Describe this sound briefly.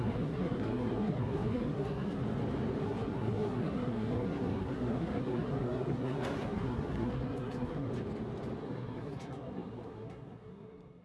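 Steady jet airliner cabin noise in flight.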